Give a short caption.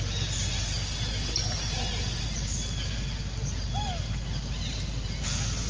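Outdoor ambience: faint scattered bird chirps over a steady low hum.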